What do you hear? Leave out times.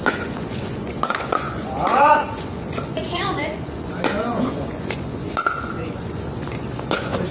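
Pickleball rally: paddles striking the plastic ball, with ball bounces on the hard court, a string of sharp pocks at irregular intervals.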